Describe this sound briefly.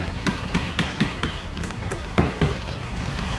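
Rainy street ambience: a steady low rumble of road traffic under the hiss of rain.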